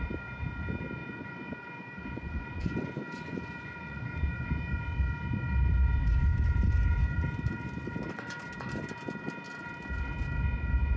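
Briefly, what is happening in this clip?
Railroad crossing warning bell ringing continuously while the signals flash, over a low rumble.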